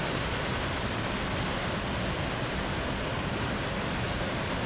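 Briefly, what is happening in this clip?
Steady, even rushing hiss of steam venting in a large white cloud at an industrial plant.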